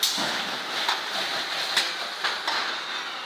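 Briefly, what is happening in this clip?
Palletizing robot cell at work: a steady mechanical hiss and hum with about five sharp knocks and clacks at irregular intervals, from the robot's pneumatic box gripper and the cardboard boxes it handles.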